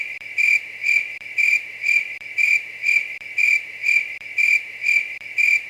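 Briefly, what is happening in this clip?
A cricket chirping steadily.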